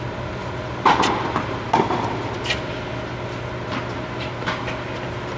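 Tennis ball struck by rackets twice, sharp pops about a second in and just under a second later, echoing in an indoor tennis hall, followed by a few fainter knocks of the ball and play. A steady low hum runs underneath.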